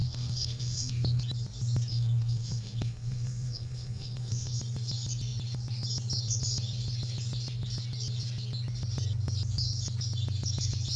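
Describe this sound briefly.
Birds chirping and twittering, high-pitched and continuous, over a low steady hum and fine rapid clicking.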